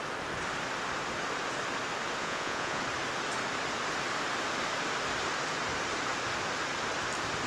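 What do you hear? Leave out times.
Heavy rain pouring on the metal roof of an indoor riding arena, heard from inside as a steady hiss.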